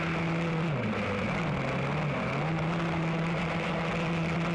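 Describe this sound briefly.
Vintage rear-engine racing kart's engine, heard onboard at racing speed and very loud.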